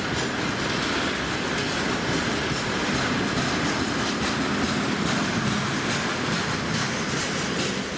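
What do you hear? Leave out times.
Freight train of railway tank cars rolling past at speed: a steady rumble of steel wheels with continual clickety-clack over the rail joints.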